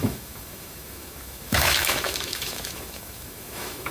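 A sudden thump a little under two seconds in, followed by the crinkling of a plastic mailer bag being handled and lifted, with a few lighter knocks near the start.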